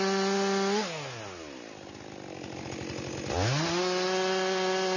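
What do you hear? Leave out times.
Stihl MS 400 C two-stroke chainsaw bucking firewood.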